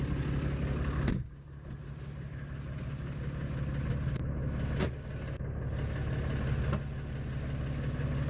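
Massey Ferguson 1102 (Eicher 3105) tractor's air-cooled diesel engine running, heard from inside the cab. Its sound drops suddenly after a knock about a second in, then builds steadily over several seconds, with further short knocks about four and a half and six and a half seconds in.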